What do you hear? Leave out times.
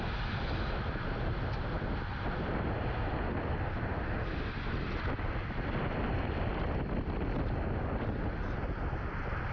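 Steady, loud wind rush buffeting the microphone of a bicycle racer's camera while riding at race speed.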